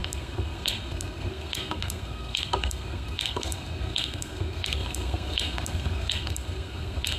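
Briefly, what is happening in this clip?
Motorcycle front brake lever being pumped over and over to bleed air out of a freshly rebuilt, still-soft master cylinder.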